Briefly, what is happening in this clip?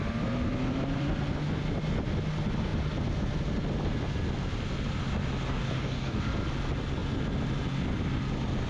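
BMW S1000XR's inline-four engine running under way.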